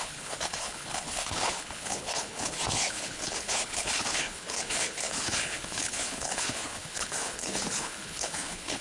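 Scissors snipping through a sheet of foamiran (thin craft foam): a faint, irregular run of short cutting clicks, a few a second.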